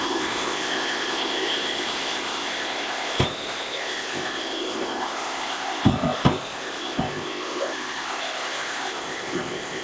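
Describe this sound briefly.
Steady whirring of a motor-driven appliance, with a thin high whine over it and a few short knocks.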